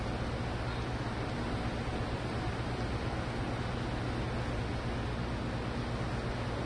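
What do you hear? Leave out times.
Wind buffeting the microphone on a ferry's open deck, over a steady low rumble from the ship's engines and the churn of its wake.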